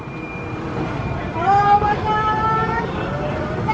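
Suspended roller coaster train rushing along its steel track, a noise that swells over the first second and a half. About one and a half seconds in, one long drawn-out vocal call rises in pitch, then holds for over a second.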